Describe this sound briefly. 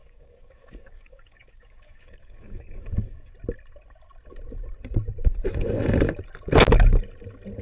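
Lake water moving around a submerged camera.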